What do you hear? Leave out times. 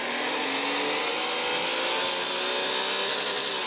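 Simulated engine sound sample, 'Short Course Buggy B' from the Sense Innovations ESS Dual sound library, playing through computer speakers.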